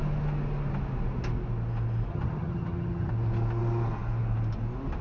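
Alfa Romeo 4C race car's turbocharged 1.75-litre four-cylinder engine running loud from inside the cockpit, over road and wind noise. Its note drops about a second in, holds steady, then rises again near the end.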